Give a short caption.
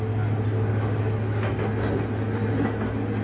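Diesel railcar heard from the driver's cab.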